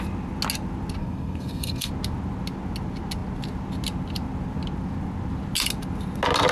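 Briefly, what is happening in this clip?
Metal binder ring mechanism being handled and taken apart: scattered metallic clicks and clinks of the rings.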